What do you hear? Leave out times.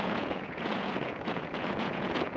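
Wind buffeting the microphone of a moving motorcycle, a steady rush with rapid gusty flutter over the road and riding noise.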